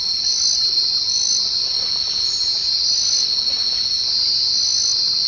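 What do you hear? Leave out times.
Steady chorus of crickets and other insects trilling, with a short chirp repeating at a regular pace above the continuous high drone.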